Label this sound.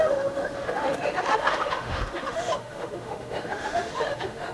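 crowd laughter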